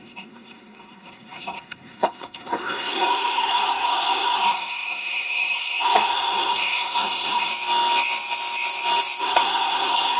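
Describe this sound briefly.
A turning tool cuts into a mahogany bowl spinning on a wood lathe, a steady hiss of shavings over a thin steady whine.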